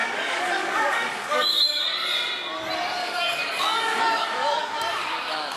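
Several people talking and calling out over one another in a gym hall. A brief high-pitched sound about two seconds in.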